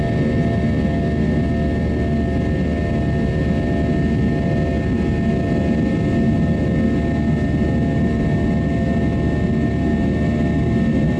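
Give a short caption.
Inside the cabin of a Boeing 737-800 in its climb: the steady, loud rush of its CFM56-7B turbofans, with several even hum tones over the roar.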